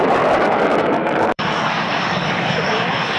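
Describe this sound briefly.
Panavia Tornado GR4's twin RB199 turbofans. First a loud jet pass overhead.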